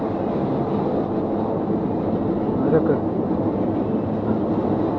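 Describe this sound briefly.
Steady, even rumbling background noise inside a convenience store.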